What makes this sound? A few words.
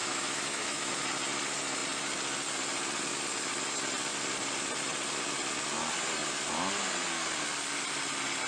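string trimmer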